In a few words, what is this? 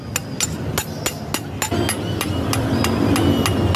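hammer on anvil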